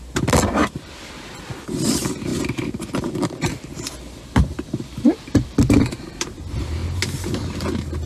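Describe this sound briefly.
Handling noise from a phone on a selfie stick being moved and turned.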